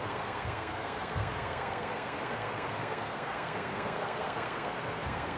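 Steady hiss of background noise with a few faint low thuds.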